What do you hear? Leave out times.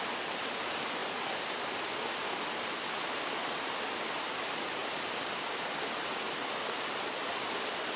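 Muddy flash-flood water rushing and churning down a street, a steady, loud rush of water that doesn't let up.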